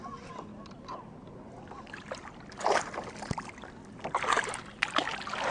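A hooked bass splashing and thrashing at the water's surface beside a kayak as it is reeled in, in several bursts starting about two and a half seconds in, with a sharp click near the middle.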